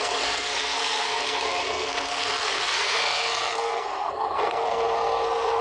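Huina radio-controlled toy dump truck raising its tipper bed: the small electric lift motor whines steadily while the load of stones rattles and slides, the whine dropping out briefly twice.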